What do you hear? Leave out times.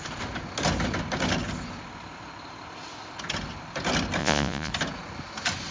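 Diesel garbage truck with a Curotto-Can automated cart arm working at the curb: the engine running with several surges, air-brake hisses, and the hydraulic arm moving toward the cart.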